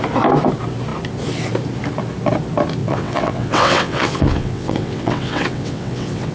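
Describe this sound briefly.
Cardboard packaging insert and the Bird Buddy camera module being handled: scattered rustles, scrapes and light knocks.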